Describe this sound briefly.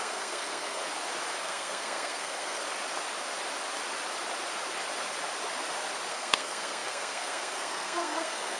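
A rocky creek rushing steadily over stones and small rapids.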